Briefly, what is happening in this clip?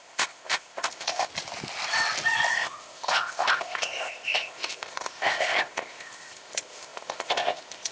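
Chickens clucking.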